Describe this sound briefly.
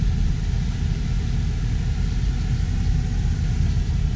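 Loud, uneven low rumble all the way through, typical of wind on the microphone.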